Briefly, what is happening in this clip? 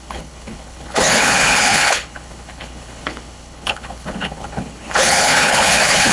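Cordless screw gun unscrewing the handle screws from a refrigerant charging manifold's valves.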